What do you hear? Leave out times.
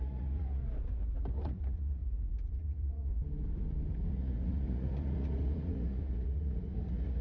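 An off-road truck's V8 engine revving up and dropping back again and again, over a steady low rumble.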